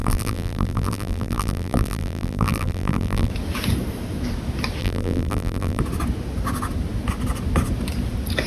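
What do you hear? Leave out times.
White colored pencil tip dabbing short strokes and dots onto toned mixed-media paper to make water droplets.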